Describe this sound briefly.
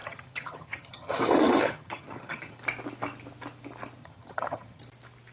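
Close-miked eating of jjapaghetti noodles and chunks of beef sirloin.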